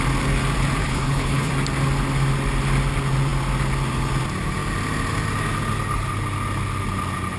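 Snowmobile engine running steadily under way, a low hum with a noisy rush over it; the engine note drops a little about halfway through.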